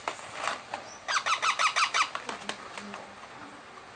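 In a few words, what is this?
parakeet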